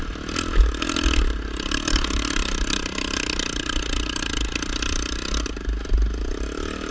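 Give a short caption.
Dirt bike engine running and revving up and down as the bike is ridden over sandy trail.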